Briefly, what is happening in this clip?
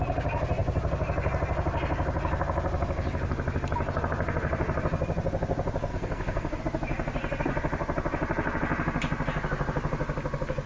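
Chinook tandem-rotor helicopter flying past, its two rotors beating in a rapid, steady chop.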